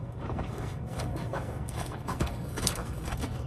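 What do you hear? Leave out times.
A horse's hooves stepping on dirt as it walks out on a lead rope: scattered, irregular light knocks and ticks over a steady low rumble.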